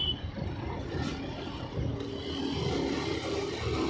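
Yamaha R15M's single-cylinder engine running under way in traffic. The note falls off about half a second in and builds back up around three seconds in, with a short high-pitched beep right at the start.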